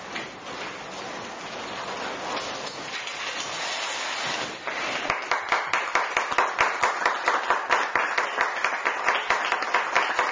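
Theatre audience applauding in the blackout at the end of the show, the clapping building, then about halfway through taking on a steady beat of sharp claps, about three a second.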